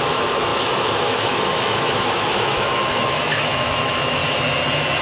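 Small electric blower forcing air into a homemade bucket furnace that is melting aluminium cans, running steadily together with the fire in the furnace, with a faint whine over the rush of air.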